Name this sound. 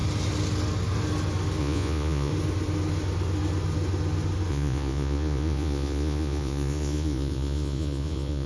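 locomotive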